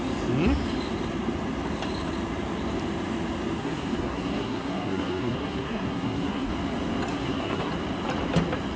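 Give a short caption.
Diesel engine of a Mahindra EarthMaster SX backhoe loader running steadily under load while the backhoe digs soil, with a few sharp clanks from the arm and bucket.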